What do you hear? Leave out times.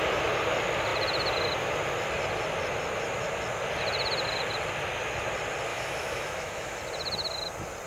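Airbus A380 jet airliner passing low overhead on final approach.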